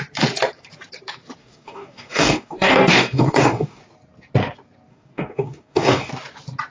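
Foil card-pack wrappers crinkling and tearing, and trading cards being handled, in irregular bursts. A few louder knocks and rattles come around two and a half seconds in, as a metal card tin is set down and handled.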